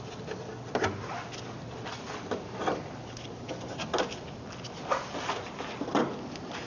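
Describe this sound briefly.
Scattered light clicks and taps from gloved hands handling plastic trim clips and a tool at the car's front panel.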